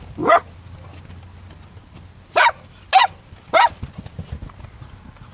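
Cocker spaniel puppy barking in four short yaps: one shortly after the start, then three in quick succession about two seconds later.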